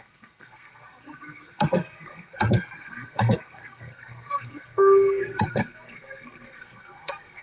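Several sharp clicks, mostly in close pairs, with a short steady tone lasting about half a second about four and a half seconds in.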